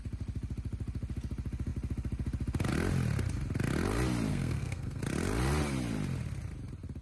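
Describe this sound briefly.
Kawasaki Ninja 250SL's single-cylinder engine running through a LeoVince carbon slip-on muffler.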